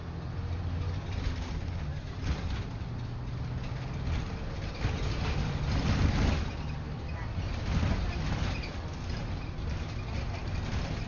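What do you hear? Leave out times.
Interior running sound of a 1996 Hino Blue Ribbon city bus (KC-HU2MPCA): the diesel engine hums low as the bus drives, its pitch shifting a few times.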